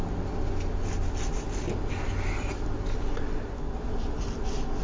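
Chinese cleaver slicing thin strips from a raw beef steak on a wooden cutting board: a series of short cutting and scraping strokes as the blade goes through the meat and meets the board.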